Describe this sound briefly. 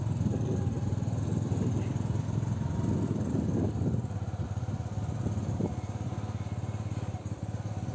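Engine and road noise from on board a moving vehicle.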